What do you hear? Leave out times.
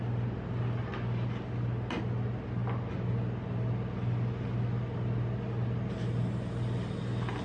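Steady low hum of the rolled-ice-cream machine's refrigerated cold plate, with a metal spatula scraping and rolling ice cream across the frozen steel pan.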